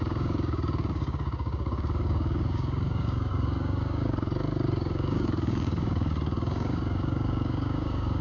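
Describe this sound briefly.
KTM 525 XC quad's single-cylinder four-stroke engine running under way on a dirt track, its revs rising and falling with the throttle.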